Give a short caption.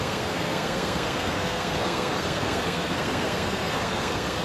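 Steady, even rushing noise like surf or falling water, unchanging, with no tones or rhythm.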